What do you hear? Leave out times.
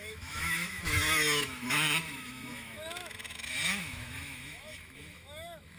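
Dirt bike engines revving up and down, their pitch rising and falling in short arcs.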